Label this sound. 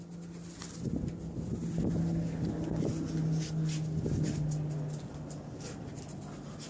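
chirp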